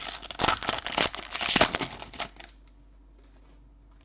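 A trading card pack wrapper being torn open and crinkled by hand: a dense crackling rustle for about two and a half seconds that then stops.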